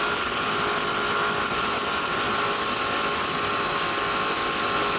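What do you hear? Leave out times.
Race boat's engine running hard at a steady high pitch, under a constant rushing noise, heard from on board while the boat runs at speed.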